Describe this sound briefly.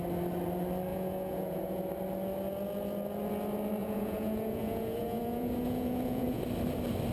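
Compact race car's engine heard from inside the car, pulling hard with its pitch climbing slowly.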